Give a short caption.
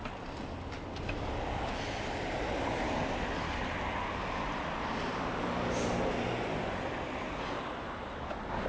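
Steady rush of wind over the microphone of a moving bicycle, mixed with city road traffic.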